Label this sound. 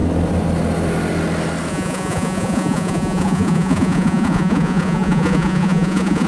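diesel train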